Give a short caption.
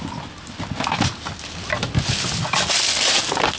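Irregular knocks, clicks and rustling of camping gear being handled and set up, some of it sounding like hard wood.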